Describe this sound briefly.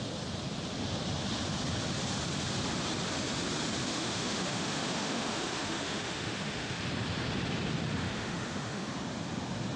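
Ocean surf breaking and washing up a sandy beach: a steady rushing that swells and eases as the waves come in.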